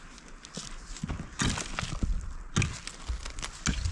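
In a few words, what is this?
pickaxe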